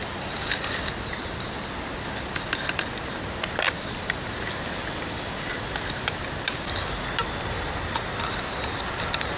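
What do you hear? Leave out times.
Wooden tripod poles and cord being handled on dry pine-needle litter: scattered light clicks and knocks.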